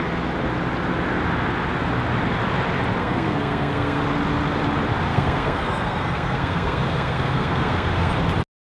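Steady freeway traffic and idling vehicle engine noise, with a low engine hum throughout. The sound cuts off suddenly about eight and a half seconds in.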